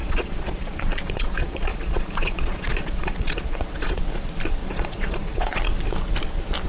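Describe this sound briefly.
Close-miked chewing of smoked salmon with slices of raw onion: many short wet mouth clicks and small crunches, with no pause.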